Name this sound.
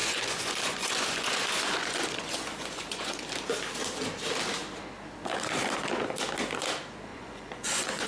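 plastic bag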